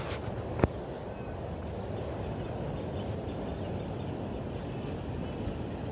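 Steady, even outdoor noise of wind on the microphone and flowing river water, with one sharp click about half a second in.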